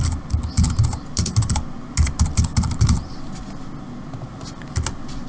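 Typing on a computer keyboard: a quick, uneven run of key clicks, with a short lull about four seconds in.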